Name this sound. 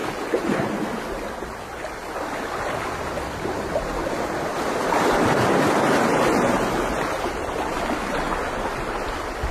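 waves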